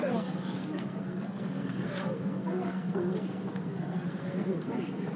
København, Denmark - The small mermaid
Posed on a rock, the little mairmaid is the symbol of the Copenhagen city. A lot of tourists are trying to make a selfie, while jostling themself unceremoniously. This is the daily nowadays tourism. A friend said me that Den Lille Havfrue (the name in Danish) is a tourist trap, but he said more : it's a black hole ! It was true.
15 April, 14:00